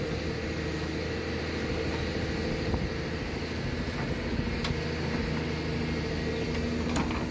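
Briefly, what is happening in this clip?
A large engine running steadily, its pitch shifting slightly.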